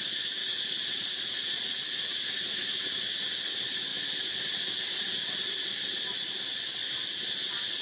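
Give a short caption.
Steady chorus of insects: a continuous high-pitched drone that holds at one level without a break.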